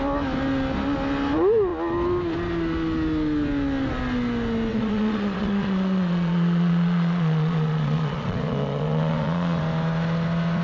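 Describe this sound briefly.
Yamaha R6 inline-four engine heard from the saddle while riding.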